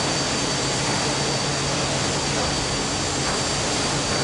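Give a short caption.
Gongjian-class industrial steam locomotive hissing steadily as it blows off steam.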